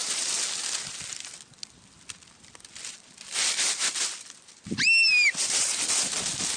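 Dry leaves and grass rustling and crunching, then about five seconds in a short, shrill cry that rises in pitch and dips slightly at the end, the loudest sound here. Footsteps follow, running through dry leaves and dirt.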